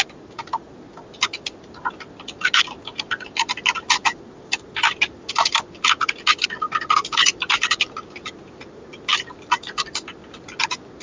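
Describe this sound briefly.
Typing on a computer keyboard: irregular runs of key clicks broken by short pauses.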